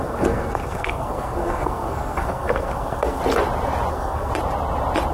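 Close-miked mouth sounds just after a drink: scattered small lip smacks and clicks over a steady background hiss. A glass jar is set down on the table.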